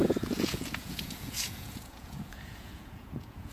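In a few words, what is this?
wind noise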